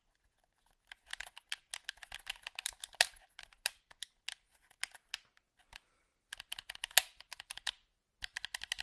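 Rapid, irregular clicking of buttons being pressed hard and fast, as in button-mashing. It comes in bursts with two short pauses in the second half.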